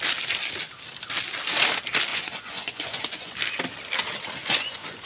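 Irregular rustling and crackling of dry leaves and brush being handled and pushed aside, in short uneven bursts.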